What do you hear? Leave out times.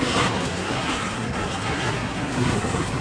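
Double-stack intermodal freight cars rolling past close by: a steady rumble and clatter of steel wheels on the rails, with a few sharp knocks from the cars along the way.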